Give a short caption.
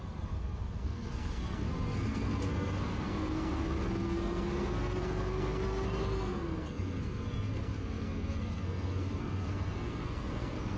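Hino AK8 bus's diesel engine running on the road with heavy road rumble.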